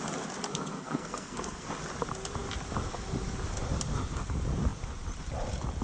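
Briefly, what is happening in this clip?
Wind buffeting the microphone of a moving bicycle.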